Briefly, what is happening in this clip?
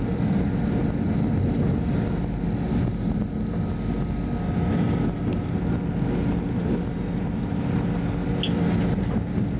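Train running at speed, heard from inside the carriage: a steady rumble of wheels on track with a low, even drone underneath.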